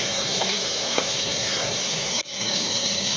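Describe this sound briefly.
Steady hiss from the stove and the simmering pot of jollof rice, even throughout, broken by two brief gaps.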